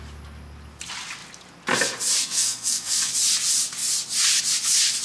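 Stiff push brooms scrubbing a floor: one scraping stroke a little over half a second in, then brisk, loud back-and-forth strokes at about three a second from about one and a half seconds in.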